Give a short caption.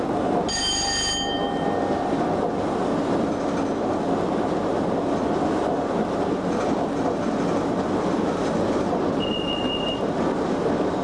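Cab noise of a Class 87 25 kV AC electric locomotive running at speed: a steady rumble of wheels on rail.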